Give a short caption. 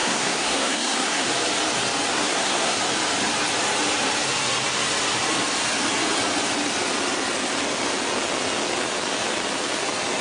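Gas-fed flame spray gun running with a steady rushing hiss as it sprays zirconia ceramic thermal-barrier coating onto a turbo exhaust manifold through a flame of about 1,640 °C.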